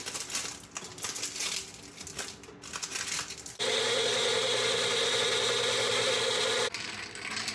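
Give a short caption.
Clinks and knocks of glassware and utensils being handled.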